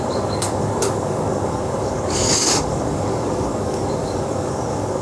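Steady outdoor background hiss with a few faint, high, short bird chirps, broken near the middle by one brief, loud hissing whoosh.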